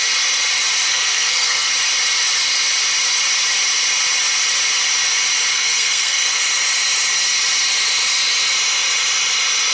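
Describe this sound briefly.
Handheld Goss gas blow torch burning with a loud, steady hiss as its flame heats a seized, rusted pulley nut.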